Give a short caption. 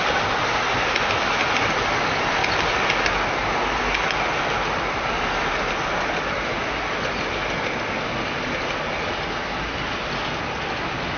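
Model trains running on a layout: a steady rolling noise with scattered clicks.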